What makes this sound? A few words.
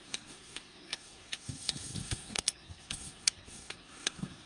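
clock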